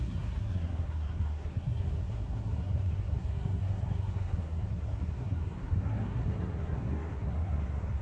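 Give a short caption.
Motorcade vehicle engines running: a steady low rumble.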